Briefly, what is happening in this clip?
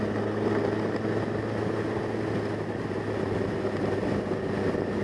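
Motorcycle engine running at a steady cruise, mixed with constant wind rush on the microphone.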